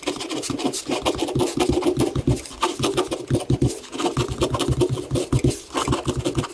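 Ballpoint pen writing on grid paper: faint, quick scratching strokes of the pen tip as capital letters are drawn, with soft low thuds of the pen and hand on the pad.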